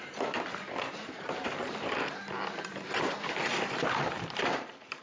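Small packaging being handled and opened by hand: rustling with several sharp taps and knocks, the loudest about two and a half and three and a half seconds in.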